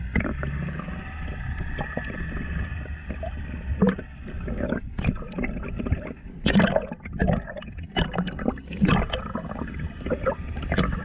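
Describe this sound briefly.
Water sloshing and gurgling heard underwater through a waterproof camera housing just below the surface, muffled, with irregular sharp clicks and knocks.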